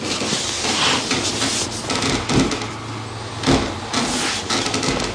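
Hands rubbing and pressing on a person's back through a shirt: steady fabric rustling, with two brief thumps about two and a half and three and a half seconds in.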